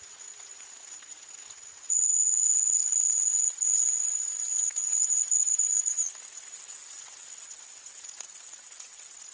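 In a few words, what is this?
bird call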